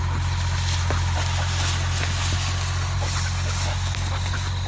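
Steady outdoor background noise: a low rumble under an even hiss, with a few faint ticks and one sharp click about four seconds in.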